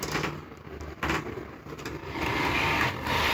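H0-scale BR218 model diesel locomotive running along the track: the quiet whir of its small electric motor and wheels on the rails, with a few faint clicks, louder in the second half.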